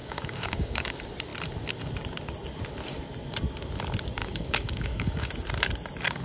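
Plastic coffee sachet crinkling and being torn open by hand, a run of short irregular crackles, over a low rumble.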